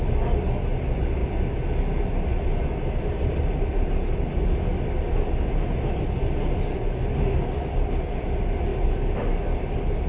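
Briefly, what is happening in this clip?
Passenger train moving along the line, a steady noise of wheels running on the rails heard from on board the carriage.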